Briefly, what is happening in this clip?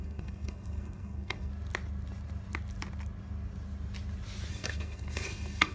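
Knife cutting through a baked potato-and-béchamel gratin: soft squishing with scattered clicks and scrapes as the blade meets the foil-lined tray, over a steady low hum.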